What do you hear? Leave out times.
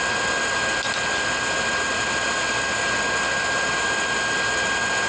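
Electric air blower feeding a backyard forge, running steadily with a constant whirring hiss and a fixed whine. A few sharp metallic clicks stand out.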